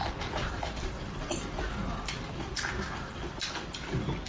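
A breathy puff of breath at the start and another at the end, typical of someone blowing out after very spicy food, with scattered faint clicks between.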